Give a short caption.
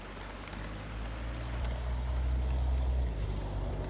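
Small stream babbling.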